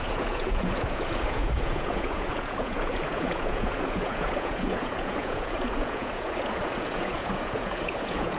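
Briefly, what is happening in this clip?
Steady rush of flowing river water, with wind on the microphone.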